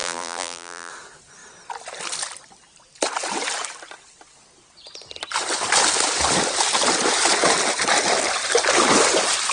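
Hooked musky thrashing at the water's surface beside a kayak: splashing comes in bursts with short quiet gaps, then turns heavier and steadier for the last half.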